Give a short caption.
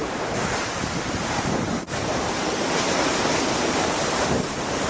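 Rushing water and spray along the hull of a Swan 45 racing yacht planing at speed, with wind buffeting the microphone.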